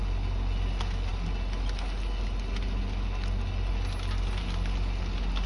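Heavy logging machine's diesel engine running steadily with a low drone, with scattered sharp cracks and snaps of breaking wood and branches.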